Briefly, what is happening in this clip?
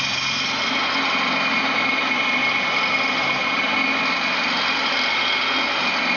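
Corded electric drill running steadily, spinning a homemade flail of sanding drums on a length of bicycle chain inside a cast exhaust section, sanding down the rough casting seam on its inner wall.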